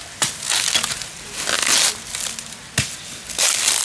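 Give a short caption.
Fibrous coconut palm trunk being torn and broken apart by hand: irregular rasping tears mixed with sharp cracks and snaps.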